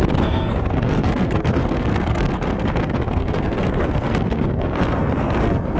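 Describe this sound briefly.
Wind rushing over the microphone of a moving motorcycle, a steady gusty roar over the engine and tyre noise on the road.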